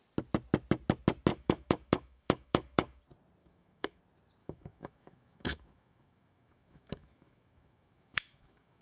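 Metal parts of an old hand drill (steel bevel gears and shaft against the painted frame) being fitted together: a quick, even run of sharp clicks, about five a second, for a few seconds, then a handful of separate knocks, the loudest near the end.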